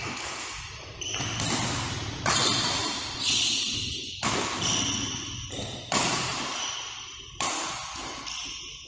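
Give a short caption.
Badminton rackets striking a shuttlecock in a rally.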